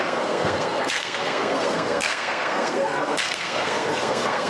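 Carnival drivers' long whips cracking sharply about once a second, three cracks and a fourth at the very end, over a steady murmur of the crowd.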